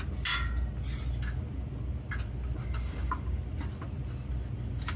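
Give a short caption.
Scattered light metallic clinks and taps from hand tools and parts being handled under a car while a crossmember is lined up for its bolt. A steady low hum sits underneath.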